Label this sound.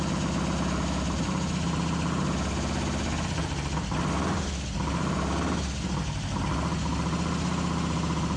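car engine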